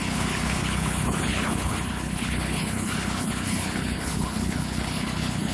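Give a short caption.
Pressure washer spraying a steady jet of water through a bare Willys L134 cast-iron engine block, flushing dirt out of its oil passages, with the washer's motor humming steadily underneath the hiss of the spray.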